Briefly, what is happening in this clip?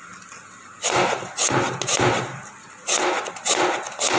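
Chef's knife slicing an onion into thin rings on a cutting board.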